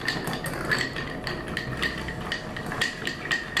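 Bar spoon stirring ice in a glass mixing glass: a quick, uneven run of light clinks with a bright ring. The cocktail is being stirred to chill it.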